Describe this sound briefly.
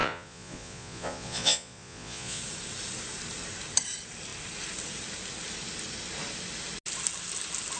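Halved bananas frying in melted butter in a stainless steel skillet, sizzling steadily, with a utensil now and then clinking and scraping against the pan.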